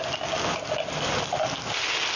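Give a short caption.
Onion-tomato gravy frying in a stainless steel pan, sizzling steadily, with a few sharp clicks of a spatula against the pan.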